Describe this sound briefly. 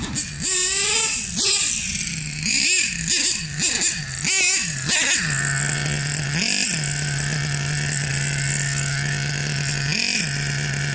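Hobao Hyper 30 Turbo two-stroke nitro glow engine of an RC monster truck, running steadily at a constant pitch.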